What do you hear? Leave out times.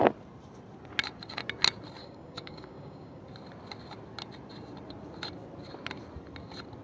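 Handling noise from fingers on the camera: scattered clicks and taps.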